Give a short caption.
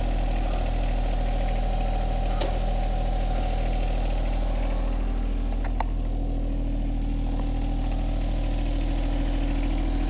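John Deere 1025R compact tractor's three-cylinder diesel running steadily at a constant speed.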